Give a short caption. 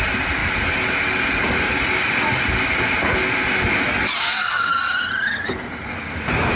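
An electric wood chipper runs steadily while a green log is fed into it and cut.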